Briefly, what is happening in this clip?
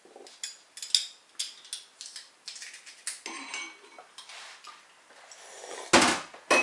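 Metal garlic press worked by hand, giving a run of small clicks and clinks.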